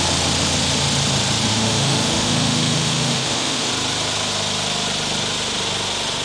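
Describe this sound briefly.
Jugs Jr pitching machine's electric motor and spinning pitching wheel whirring steadily, the hum shifting in pitch as the speed dial is turned.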